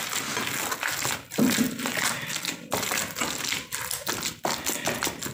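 A hand squeezing and kneading raw chopped chicken with onion paste and spices on a plate. Faint, irregular wet rustling and crackling as the mixture works through the fingers.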